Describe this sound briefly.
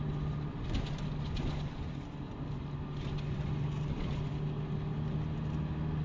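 Cummins ISM inline-six diesel of a 2011 MCI D4505 coach running steadily, likely at idle.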